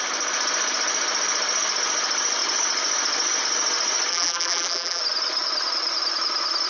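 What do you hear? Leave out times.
Wiring harness and plastic loom being handled and pushed into place, scattered clicks and rustles.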